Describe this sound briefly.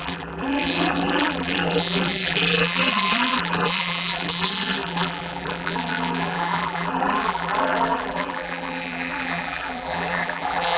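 An HPI Baja 5B 1/5-scale RC buggy's reed-case two-stroke petrol engine revving up and down over and over as the buggy is driven hard.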